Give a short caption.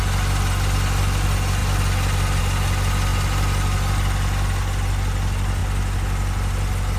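C7 Corvette Stingray's V8 idling steadily, a deep, even low rumble.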